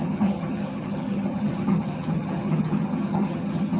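Homemade dough mixer running with a steady motor hum, kneading donut dough in its steel bowl, with a regular knock about twice a second as the dough mass turns and strikes the bowl.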